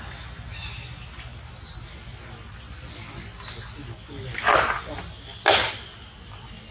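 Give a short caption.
Birds chirping repeatedly in high, short calls, broken by a few sharp clicks or taps, the loudest two in quick succession late on.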